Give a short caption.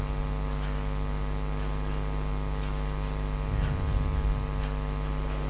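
Steady electrical mains hum, a low buzz with many even overtones, under faint soft scraping and stirring of a spatula through thick masala in a non-stick pan.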